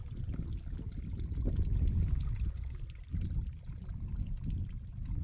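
Wind buffeting the microphone in an uneven low rumble, over a trickle of running water from a small moorland stream.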